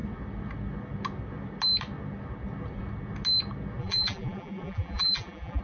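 iMAX B6 balance charger beeping at each press of its menu buttons. Five short, identical high beeps come at uneven intervals, from about one and a half seconds in, as the program menu steps through the battery types.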